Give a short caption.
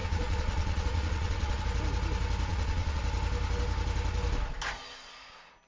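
Can-Am Defender HD10's Rotax V-twin engine being started.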